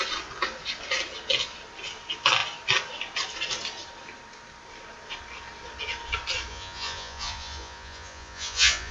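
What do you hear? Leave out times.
Paper and craft pieces being handled on a work table.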